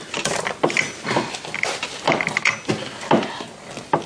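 Exposed clutch basket and gears of a Kawasaki KX250 clicking and clacking as the drive sprocket is turned by hand. A handful of separate sharp metallic clicks, each ringing briefly.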